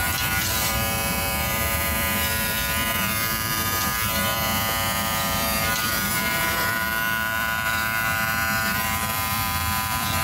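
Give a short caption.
Small cordless Propet finishing clipper running with a steady, faint hum as it trims the fur around a dog's paw.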